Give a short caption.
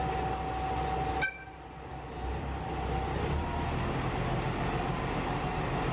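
Nagara River Railway diesel railcar running at the station.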